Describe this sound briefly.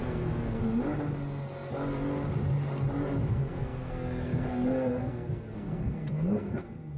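Porsche 991 GT3's naturally aspirated flat-six, heard from inside the cabin.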